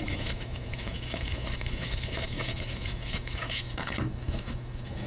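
2015 Bowman Draft baseball cards being flipped through by hand, the cards sliding and rustling against each other with faint ticks, and two sharper clicks about four seconds in.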